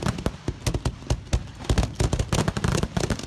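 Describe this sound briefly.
Professional display fireworks shells fired from ground mortars at close range: rapid launch thumps and shell bursts with crackling, nearly without a break.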